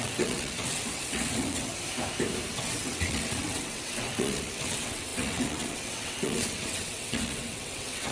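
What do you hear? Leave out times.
Automatic horizontal bag-packing machine running.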